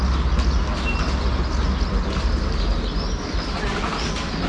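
Steady low rumble with birds chirping now and then, the chirps mostly in the second half.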